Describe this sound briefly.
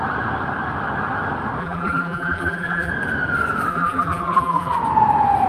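A siren wailing.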